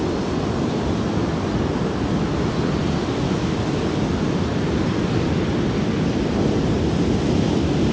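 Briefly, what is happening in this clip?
Ocean surf breaking and washing up a sand beach, a steady rushing noise with no distinct single crashes.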